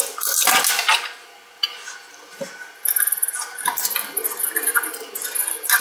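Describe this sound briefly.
Small handling noises of laptop repair work: a cotton swab rubbing over the CPU heatsink and fan area, with light clicks and taps of fingers on the plastic and metal parts.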